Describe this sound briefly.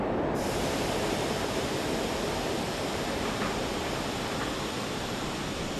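New York City Subway train running on the tracks in a tunnel: a steady, loud rumbling rush of wheels on rail.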